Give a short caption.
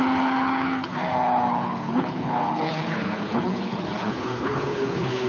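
Race car engines revving hard as cars pass one after another, with quick stepped gear changes and the pitch falling as each car goes by.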